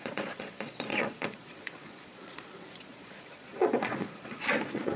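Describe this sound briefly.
A vinyl registration decal being picked and peeled off a snowmobile hood by fingernail, its warmed adhesive letting go in irregular short scratchy rips.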